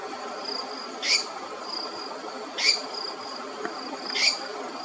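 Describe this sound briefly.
Ryukyu scops owl calling.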